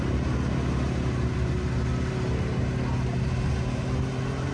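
An engine running steadily, a low hum that holds one pitch throughout.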